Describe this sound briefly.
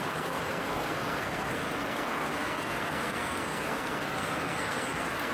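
Steady outdoor forest ambience.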